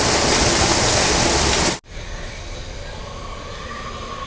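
Water of a small waterfall pouring down a rock face close by, a steady rush that cuts off suddenly about two seconds in, leaving a much quieter outdoor background.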